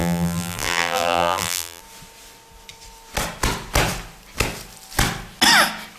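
A series of sharp clicks at a computer desk: about six separate clicks in the last two and a half seconds, with an earlier single click about half a second in. At the start, the tail of a singing clip fades out.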